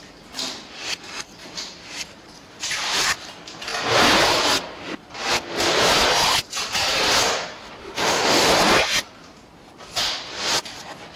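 Adhesive tape pulled off its roll in about seven separate rasping pulls, each lasting under a second, as it is wound around a lamppost.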